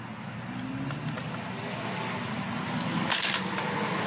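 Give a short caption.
Aluminium crutch clanking and scraping on concrete as a puppy drags it by one end.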